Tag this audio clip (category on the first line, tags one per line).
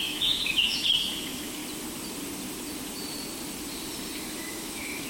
Soundscapes > Nature
Dendrophone
field-recording
artistic-intervention
raspberry-pi
modified-soundscape
alice-holt-forest
natural-soundscape
nature
sound-installation
weather-data
phenological-recording
data-to-sound
soundscape